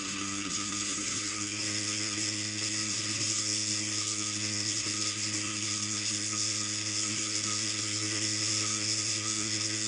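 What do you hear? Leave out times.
A vehicle's engine running steadily while driving, heard from on board under a steady hiss of road and wind noise.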